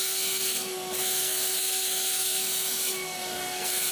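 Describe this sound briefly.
Dry-steam cleaner jetting steam through its wand nozzle onto a mattress: a loud steady hiss over a steady machine hum.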